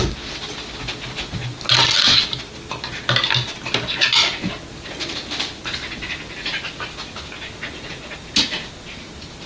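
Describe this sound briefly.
Pembroke Welsh Corgi sniffing in short bursts and panting as she noses around for hidden treats.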